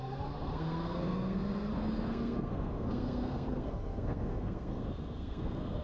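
Electric motor of a Super Soco TC-Max motorcycle whining under acceleration in its middle power level, the whine rising in pitch for about three seconds, then a shorter whine around three and a half seconds in. Wind rushes over the microphone throughout.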